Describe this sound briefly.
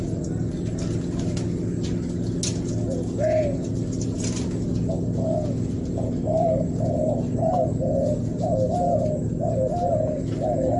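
Spotted doves cooing over and over.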